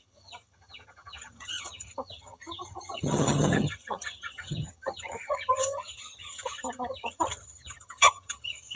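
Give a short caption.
Aseel chickens clucking, with many short low calls from the flock.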